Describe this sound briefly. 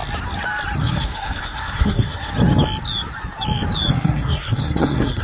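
A large flock of wild geese calling, many overlapping honks merging into a continuous clamour.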